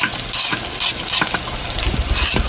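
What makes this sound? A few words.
frying food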